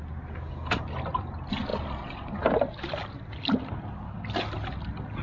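A plastic bucket dipped into the edge of a river and filled, with about six short splashes and sloshes of water over a steady low rumble.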